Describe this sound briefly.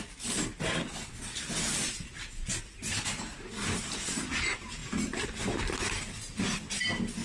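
Close handling noise of a black leather backpack being rummaged through and set back down into a box of goods: rustling with scattered light clicks and knocks.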